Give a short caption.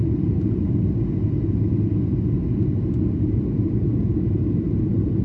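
Steady low rumble of a Boeing 737-800's CFM56 engines and airflow heard inside the passenger cabin during the descent to landing, with faint steady tones above the rumble.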